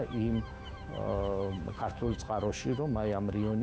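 A man speaking haltingly, with a drawn-out, level 'ehh' hesitation about a second in and short broken syllables around it.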